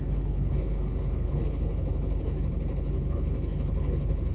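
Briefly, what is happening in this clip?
Double-decker bus engine running with a steady low rumble, heard from inside the upper deck while the bus waits in traffic.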